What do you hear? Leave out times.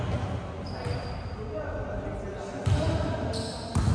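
A volleyball being struck during a rally: about four sharp hits of hands and arms on the ball, echoing in a large gym hall.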